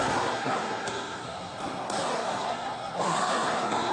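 Badminton rally: rackets striking the shuttlecock, a series of sharp hits about a second apart, over a steady background of voices.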